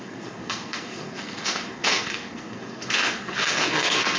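A plastic bottle crinkling and crackling as it is handled, in short bursts, with a longer run of crinkling about three seconds in.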